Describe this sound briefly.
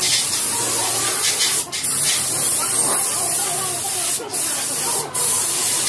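Compressed-air spray gun with a gravity-feed metal cup spraying paint: a steady high hiss, broken by short breaks several times as the trigger is let off between passes.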